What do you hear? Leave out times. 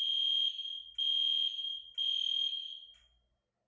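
Smoke alarm sounding the temporal-three evacuation signal.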